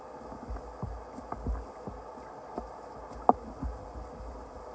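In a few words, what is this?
handling noise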